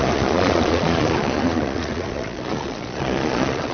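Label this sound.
ocean waves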